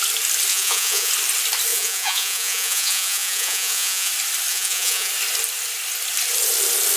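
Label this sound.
electric toothbrush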